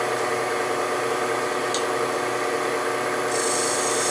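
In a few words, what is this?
wood lathe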